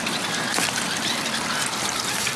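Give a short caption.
Shallow creek water trickling over rocks.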